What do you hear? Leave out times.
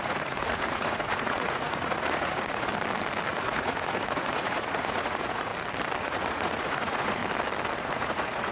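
Heavy pouring rain falling steadily on surfaces.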